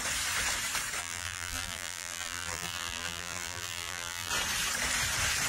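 A pair of oxen hauling a plough through a flooded rice paddy: steady splashing and sloshing of hooves and plough in the mud and water.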